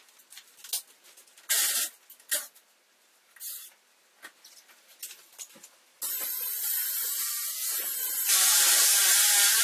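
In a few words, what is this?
spray can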